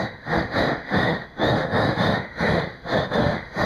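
Handheld propane torch flame running in uneven surges, about three a second, as it heats the old caulking on an eavestrough seam to soften it for scraping.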